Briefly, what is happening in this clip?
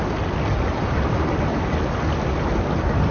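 Yosemite Falls heard from a distance: a steady, even rush of falling water.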